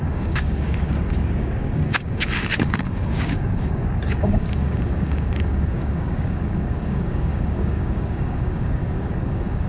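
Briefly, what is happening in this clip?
Steady low rumble of a car's road and engine noise heard inside the cabin while driving at highway speed.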